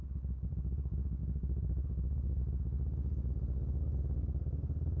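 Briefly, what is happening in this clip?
Kawasaki Ninja 650's parallel-twin engine breathing through an aftermarket Arrow exhaust, running at low to moderate revs on the move.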